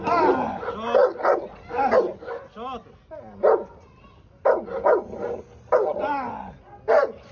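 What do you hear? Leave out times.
A dog barking in repeated short bursts during protection training, with human shouting mixed in and a couple of brief lulls.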